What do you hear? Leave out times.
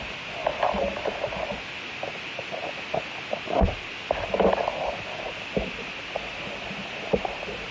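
Plastic shrink-wrap and foil trading-card packs crinkling and rustling as a blaster box is unwrapped and its packs are pulled out.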